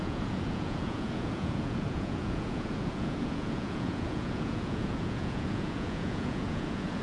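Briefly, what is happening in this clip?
Waterfall: water rushing down in a loud, steady, unbroken wash of noise.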